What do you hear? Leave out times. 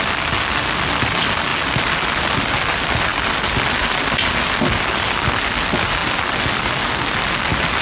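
Heavy rain falling steadily, with a few sharp ticks of single drops.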